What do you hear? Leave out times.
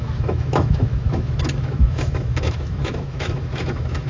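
Irregular light clicks and knocks of a wrench and hands working inside a pickup truck's door shell, loosening the bottom 10 mm bolt of the exterior door handle, over a steady low hum.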